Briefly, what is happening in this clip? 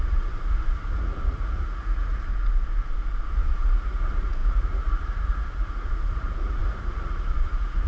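Wind buffeting a bike-mounted GoPro's microphone while cycling, over the low rumble of tyres rolling on a brick-paved path, with a steady mid-pitched hum underneath.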